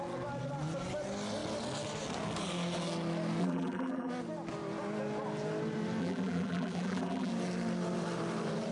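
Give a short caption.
Several autocross cars' engines racing together on a dirt track, loud and continuous. The revs rise and fall over and over as the cars accelerate, shift and back off for the corners.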